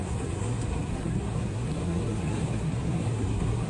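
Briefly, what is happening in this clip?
1979 Dodge D300 pickup heard from inside the cab while driving: its 360 V8 with a four-barrel carburettor runs steadily under tyre and road noise from the gravel road. The loud drone holds level throughout.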